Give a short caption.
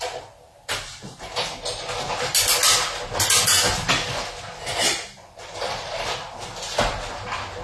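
Big Shot die-cutting machine being hand-cranked to cut a thick piece of cardstock: a long run of creaks and clicks, a pause.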